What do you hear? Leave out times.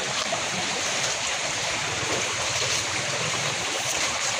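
Steady rushing and babbling of a small forest stream, with a few faint clicks.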